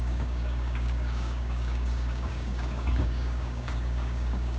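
A steady low machine hum with a few faint clicks.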